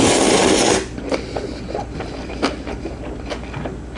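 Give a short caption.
A person slurping spicy instant ramen noodles.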